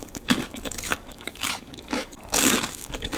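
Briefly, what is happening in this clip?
Bites and chewing of crispy fried shrimp tempura: sharp crunches of the batter, coming in clusters with quieter chewing between.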